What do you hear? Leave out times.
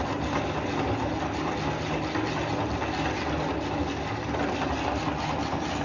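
Electric meat grinder's motor running steadily, a continuous mechanical hum and whir.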